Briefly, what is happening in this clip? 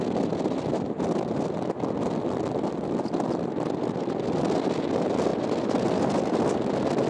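Steady wind and road noise from a moving car, the wind buffeting the microphone.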